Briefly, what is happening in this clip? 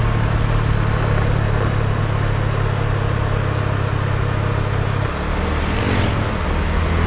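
Honda Click i scooter's single-cylinder engine running under way.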